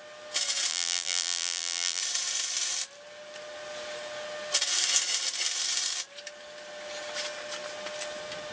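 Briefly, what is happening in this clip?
Arc welding on 2x2 square steel tubing.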